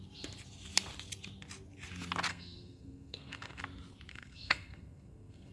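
Paper pages of a printed instruction manual being handled and turned: soft rustling and crinkling with a few sharp paper ticks, the sharpest near the end.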